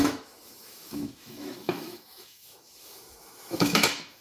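Aluminium chassis lid being lowered and closed: a sharp clank just after the start, a few lighter knocks and rattles, then the loudest clatter near the end as it settles shut.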